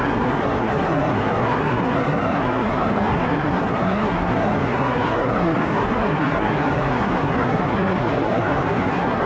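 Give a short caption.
Heavy rain falling steadily.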